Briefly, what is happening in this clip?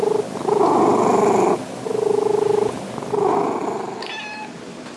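Ginger tabby cat purring close up.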